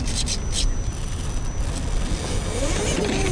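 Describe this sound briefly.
Axial SCX10 RC scale crawler picking its way over dirt clods: tyres scraping and crunching on clods and loose soil.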